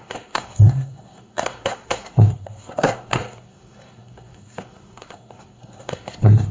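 Tarot cards being shuffled by hand: quick crisp snaps and flicks of card against card, with a few dull thuds of the deck knocking on the table. It goes quieter past the middle, and a louder thud comes near the end.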